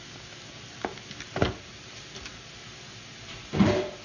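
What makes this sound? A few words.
kitchen tap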